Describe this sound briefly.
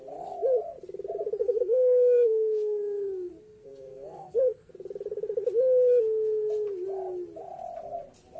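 Puter pelung, a long-voiced domestic ringneck (Barbary) dove, cooing over and over. Each coo opens with a fast rolling quaver and stretches into a long, slightly falling note.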